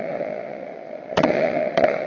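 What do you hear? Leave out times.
Fireworks display.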